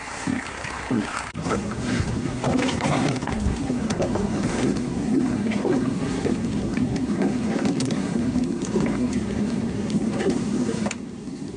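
A boat engine running with a steady low hum, with scattered clicks and knocks from gear being handled aboard. The hum starts suddenly about one and a half seconds in and drops away shortly before the end.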